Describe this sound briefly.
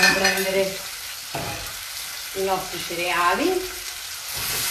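Electric blender motor running steadily, blending artichoke stems with broth.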